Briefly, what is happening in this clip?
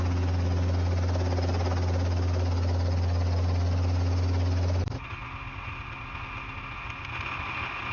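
Light helicopter running on the ground, heard from inside the cockpit as a steady low drone of engine and rotor.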